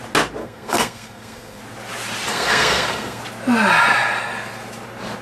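Two sharp plastic clicks as the latches of a DeWalt plastic tool case snap open, then a longer rustling as the lid is lifted, followed by a breathy exhale.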